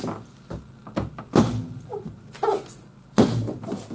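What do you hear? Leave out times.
Plastic aftermarket bumper cover being pressed by hand into its clips at the fender edge.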